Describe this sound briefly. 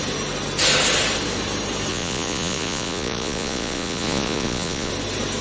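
Lathe running, with a boring bar cutting the bore of a gearbox housing turning on the faceplate: a steady mechanical grinding over the hum of the lathe gearing.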